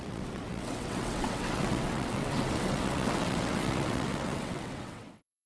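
Ocean surf breaking and washing up a beach, with wind rumbling on the microphone; it fades in at the start and fades out a little before five and a half seconds in.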